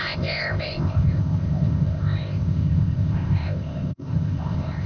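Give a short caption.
Pontiac Trans Am drag car idling with a steady, loud low rumble close by while it waits to stage, under the chatter of a crowd of spectators.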